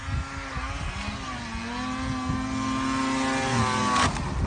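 Snowmobile engine running at high revs, its pitch rising a little about a second in and then holding steady. About four seconds in there is one sharp crash as the snowmobile hits a tree trunk, and the engine keeps running afterwards.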